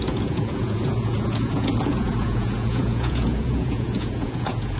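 A steady low motor rumble, heaviest through the middle, with a few scattered light taps.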